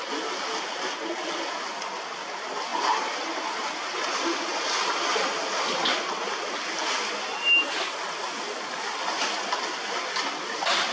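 Steady rush of open sea water and wind heard from a ship's deck above the waves, fading in at the start. A few sudden knocks break through, the loudest near the end, and there is one brief high peep about two thirds of the way in.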